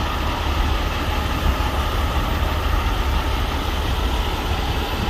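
Steady low rumble of a heavy diesel truck engine idling: the Cummins ISX in a Peterbilt 389X rotator tow truck.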